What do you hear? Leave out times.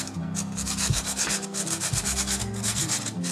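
A lime rubbed back and forth on a handheld rasp grater, zesting its peel. The scraping strokes come quickly and repeat steadily.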